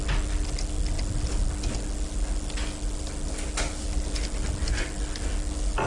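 Computer keyboard keys tapped irregularly as a file name is typed: scattered single clicks, one every half second to a second, with a heavier knock near the end, over a steady low electrical hum.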